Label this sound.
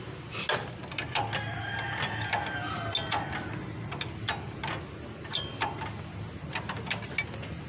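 hand tools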